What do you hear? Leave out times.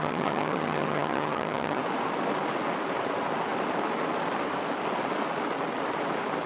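Steady rain falling on grass and a muddy dirt track, an even hiss.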